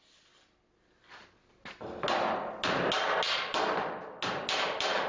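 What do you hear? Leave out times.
Hammer blows on the edge of a sheet-metal roof panel.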